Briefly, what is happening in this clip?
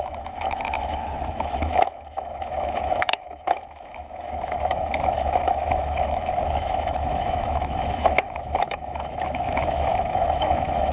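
Steady rolling rumble and hum of a bike ride along a dirt forest trail, picked up by a camera mounted on the bike, with small knocks and rattles. The level dips briefly several times.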